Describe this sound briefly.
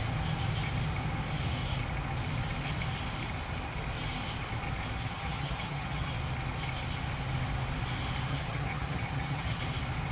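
Evening chorus of crickets.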